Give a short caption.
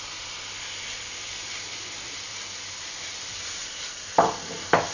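Grated onion sizzling in hot olive oil in a frying pan, a steady hiss.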